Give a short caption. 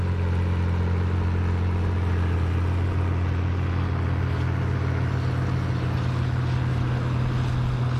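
Big farm tractors' engines working under load while plowing.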